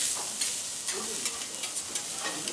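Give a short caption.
Food sizzling on a steel teppanyaki griddle, with metal spatulas clicking and scraping against the plate as the food is stirred and turned.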